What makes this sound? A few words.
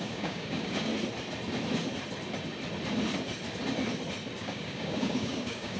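passing train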